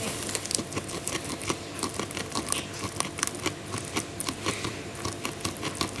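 A small furry animal, right at the microphone, chewing and crunching hay: a quick, irregular run of small crunchy clicks.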